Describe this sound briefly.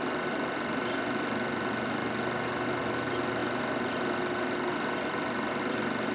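Film projector running steadily: a constant mechanical whirring with a thin, unchanging high tone, the noise of the projector's motor and film transport.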